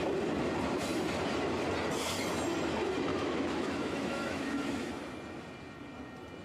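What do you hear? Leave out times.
Freight train of boxcars rolling past at close range, a loud steady rumble of wheels on rail.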